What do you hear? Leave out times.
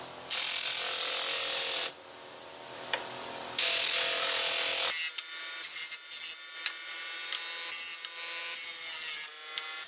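Shop-made electric disc sander running.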